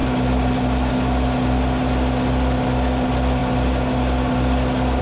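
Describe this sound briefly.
International 1256 tractor's diesel engine running steadily, heard from inside its cab.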